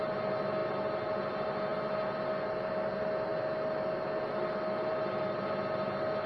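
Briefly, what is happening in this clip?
Metal lathe running steadily with a constant whine while a pilot hole is drilled into the metal workpiece.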